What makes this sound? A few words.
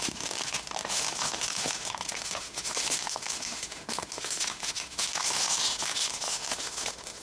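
paper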